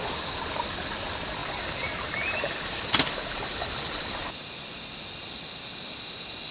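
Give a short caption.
Forest ambience: a steady high insect drone, broken by a few sharp snaps.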